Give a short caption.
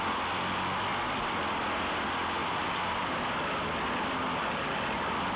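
Onboard sound of a dirt-track cross kart's engine running hard under race throttle, loud and overdriven, with its pitch rising and falling through the corners over a constant rush of wind and rough-track noise.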